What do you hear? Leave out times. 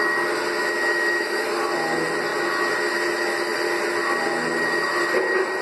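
CNC vertical milling machine with flood coolant running steadily while it cuts a gear-shaped metal part.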